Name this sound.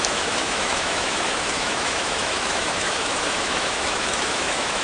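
rain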